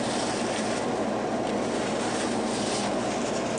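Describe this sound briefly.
Steady background hum, with a few faint light knocks and scrapes as a Dodge 440 V8's cast-iron cylinder head is wiped with a rag and tipped over on its side.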